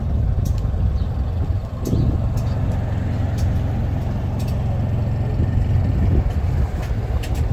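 City street ambience: a steady low rumble of traffic on the avenue, with a few short, sharp high clicks scattered through it.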